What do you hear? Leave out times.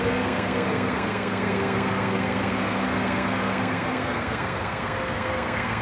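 Boeing 737-700's CFM56-7B turbofan engines running at low power as the airliner turns and lines up on the runway. It is a steady jet hiss and rumble.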